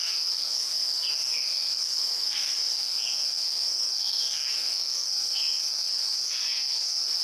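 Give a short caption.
A continuous high-pitched insect trill with a fast, even pulse, with short bird chirps scattered through it, several of them falling in pitch.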